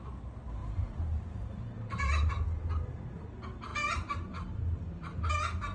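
Chickens clucking, with louder clusters of calls about two, four and five and a half seconds in.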